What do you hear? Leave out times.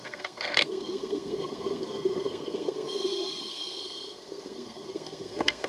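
Scuba regulator breathing underwater.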